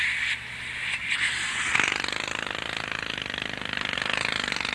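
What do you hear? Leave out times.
Jackhammer hammering rapidly and continuously, as in road-building rock work.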